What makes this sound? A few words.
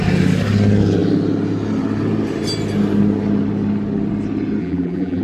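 pickup truck engine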